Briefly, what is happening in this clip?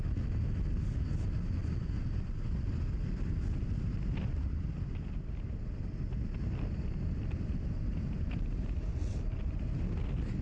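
Honda CB500X parallel-twin motorcycle riding along at road speed, its engine running under a heavy, continuous low rumble of wind on the action-camera microphone.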